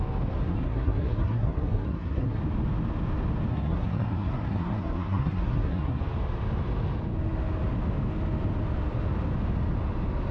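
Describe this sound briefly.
Can-Am Maverick X3 side-by-side UTV being driven, its engine running under steady throttle amid continuous wind and terrain noise.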